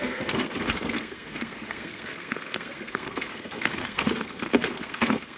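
Mountain bike rolling over a rough, stony trail: tyres crunching on loose gravel, with many irregular clicks and knocks.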